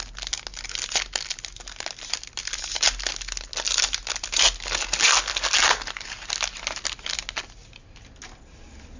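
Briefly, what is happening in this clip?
Foil wrapper of a baseball card pack being torn open and crinkled by hand.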